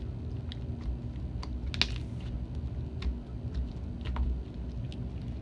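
Sticky white slime being kneaded and pulled apart between hands, giving a few scattered small clicks and pops, the sharpest about one and a half seconds in. The slime is still sticky and has not yet fully come together.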